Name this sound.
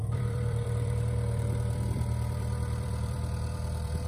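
excavator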